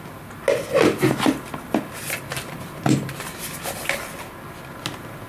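A hard plastic candy container and its snap-on cap-shaped plastic lid being handled and fitted together: a quick run of sharp plastic clicks and knocks, the loudest just under a second in and another single sharp knock about three seconds in.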